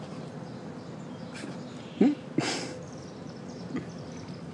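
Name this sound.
dog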